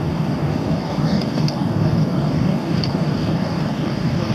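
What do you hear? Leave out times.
Steady road and engine noise inside a moving car's cabin, with tyres running on a wet road and a few light ticks.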